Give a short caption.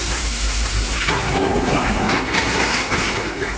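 Hydraulic excavator running as it lifts a mini excavator: a loud, steady mechanical hiss over a deep rumble.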